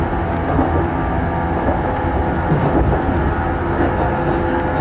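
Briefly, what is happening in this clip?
Electric train running along the line, heard from inside the carriage: steady rolling noise with a constant hum.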